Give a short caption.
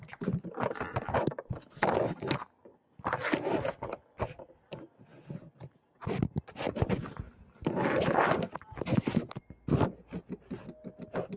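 Mini Beyblade tops spinning and knocking about in a plastic arena close to the microphone, heard as irregular loud scraping bursts with short gaps between them.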